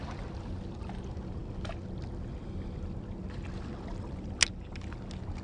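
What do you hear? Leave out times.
Steady low rumble of wind and water at a rocky shoreline.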